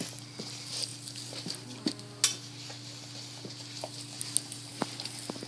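German Shepherd puppy eating raw chicken chunks from a stainless steel bowl: chewing and licking, with irregular clicks and clinks as his mouth and teeth knock the bowl, one sharper knock partway through.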